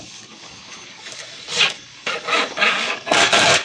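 Scraping and rubbing against a wooden subwoofer cabinet: a few rough strokes that grow louder, the loudest just before the end, then stopping suddenly.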